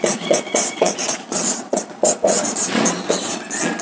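Handwriting: a quick series of short, scratchy strokes with light taps as a number is written out.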